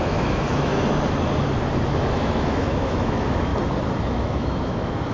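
Steady street traffic noise, with a low engine hum from vehicles running close by.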